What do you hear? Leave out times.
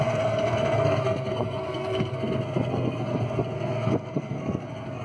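Outboard motors of a small fishing boat running steadily under way, a continuous engine drone over the rush of water.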